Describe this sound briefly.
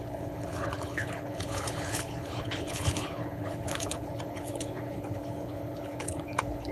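Sulcata tortoises biting and chewing kale leaves: many small irregular crunches and tearing sounds, over a steady low hum.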